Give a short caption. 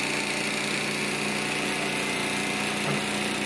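Model alpha-type Stirling engine running steadily, heated by its alcohol burner.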